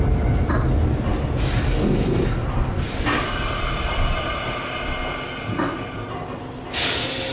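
Mizuma Railway 1000 series electric train's low running rumble fading out as it comes to a stop, with several bursts of compressed-air hiss, the loudest about seven seconds in.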